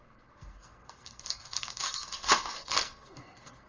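A light knock, then a trading-card pack wrapper crinkling and tearing in the hands for about a second and a half, loudest a little past the middle.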